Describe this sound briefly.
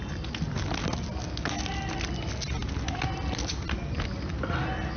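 Fish being picked out of a wet cast net on mud: an irregular string of crackling rustles and sharp wet clicks as the netting is pulled and the fish flap.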